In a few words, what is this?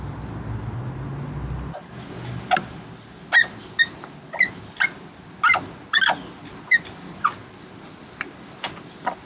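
engine parts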